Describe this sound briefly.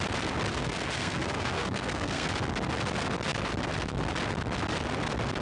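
Steady wind rush over an action camera's microphone on a motorcycle moving at highway speed, with road noise mixed in.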